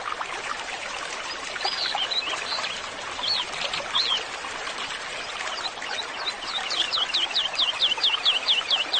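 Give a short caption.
Steady rush of a flowing stream with birds calling over it: a run of rapid trilled notes.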